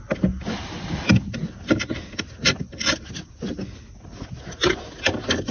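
Hand ratchet with a 10 mm socket clicking and knocking on a nut of the accelerator pedal's mounting studs: a run of irregular sharp metal clicks, the loudest about a second in.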